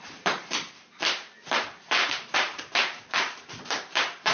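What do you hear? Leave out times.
Bubble wrap being stomped on underfoot, its bubbles bursting in a fast, irregular run of sharp pops.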